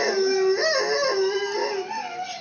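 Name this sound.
dog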